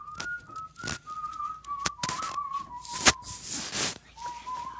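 Someone whistling, a thin wavering tone that steps between a few pitches like a slow tune, breaking off briefly before the last second. Clicks and rustling from the phone being handled, with a sharp knock a little after three seconds.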